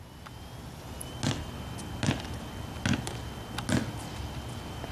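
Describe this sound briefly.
A basketball bouncing on wet pavement.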